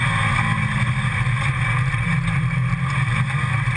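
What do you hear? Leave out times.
Side-by-side utility vehicle's engine running steadily as it drives along a dirt trail, its pitch rising and falling a little several times as the speed changes, over a steady rush of noise.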